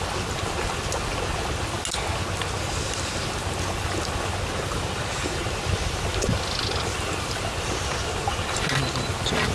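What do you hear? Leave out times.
A person eating with their fingers.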